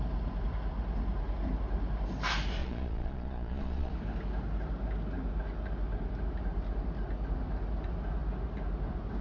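Class 60 diesel locomotive's eight-cylinder Mirrlees engine running steadily as it moves slowly, with a short sharp hiss of released air about two and a half seconds in.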